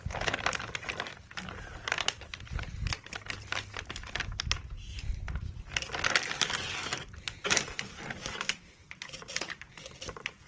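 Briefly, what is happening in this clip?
A dull fillet knife cutting along an opaleye's back on a wooden board, crackling and scraping in irregular strokes through skin and along the bones.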